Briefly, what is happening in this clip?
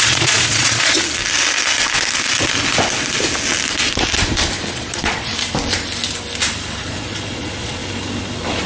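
Breaded fish fillets frying in shallow oil in a nonstick skillet.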